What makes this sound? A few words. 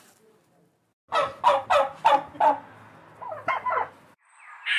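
animals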